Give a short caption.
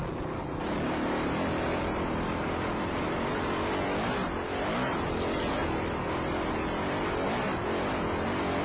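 Dirt bike engine running under way, its pitch rising and falling with the throttle, heard loud through a helmet camera with tyre and wind noise mixed in.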